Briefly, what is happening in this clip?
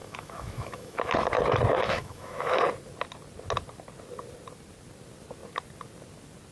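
Close crunching and clicking from a player's movement and gear.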